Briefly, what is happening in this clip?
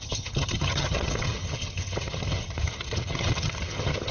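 Hard-set blocks of black iron oxide being crushed, breaking up with continual crunching and crackling and scattered sharp cracks.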